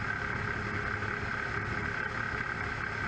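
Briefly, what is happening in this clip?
Homebuilt light aircraft's engine and propeller running steadily in cruise flight, mixed with wind rush over the airframe.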